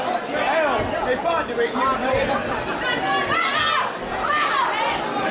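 Boxing crowd shouting and cheering, many voices overlapping at once.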